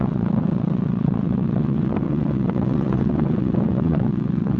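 Motorcycle engine running steadily while cruising, a low even drone with a fast pulse, over road noise.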